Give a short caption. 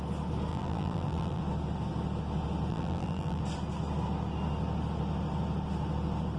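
Cummins ISL9 straight-six diesel engine of a Gillig low-floor bus idling steadily, heard from inside the passenger cabin.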